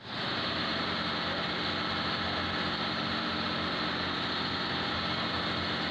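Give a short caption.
Caterpillar excavator's diesel engine running steadily while it holds a tree on its lifting strap.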